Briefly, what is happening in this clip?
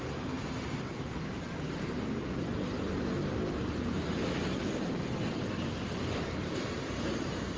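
Heavy road traffic.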